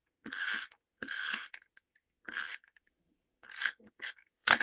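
Paper trimmer's sliding blade drawn along the rail, scraping as it cuts through designer paper in a run of short strokes. A louder stroke with a sharp knock comes near the end.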